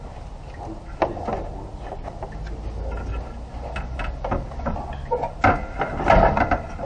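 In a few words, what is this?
radiator parts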